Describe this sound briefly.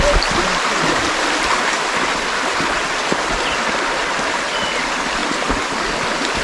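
A shallow mountain creek flowing over rocks, a steady rushing and babbling of water.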